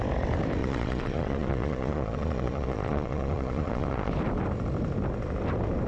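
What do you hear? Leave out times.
Chainsaw revved in short bursts.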